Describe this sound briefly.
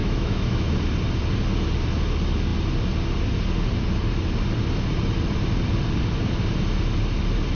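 Cessna 172S's four-cylinder Lycoming IO-360 engine and propeller droning steadily in flight, heard from inside the cabin.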